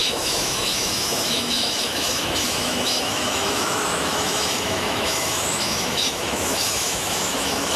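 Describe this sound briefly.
South Western Railway electric multiple unit running past on a curve.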